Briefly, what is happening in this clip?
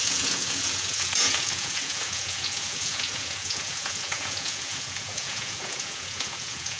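Sliced onions sizzling in hot oil in an iron kadai, with a steady hiss and a metal spatula repeatedly scraping and clinking against the pan as they are stirred.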